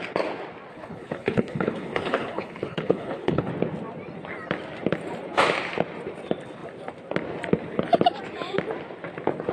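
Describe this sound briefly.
Firecrackers popping and crackling, with sharp cracks scattered throughout, under people's voices.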